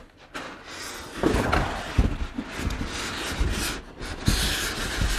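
A cardboard box being slid off a styrofoam packing case: an uneven scraping and rubbing rustle with scattered knocks, and a sharp knock at the very end.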